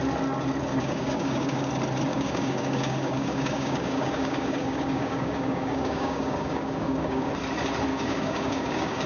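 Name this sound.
factory machinery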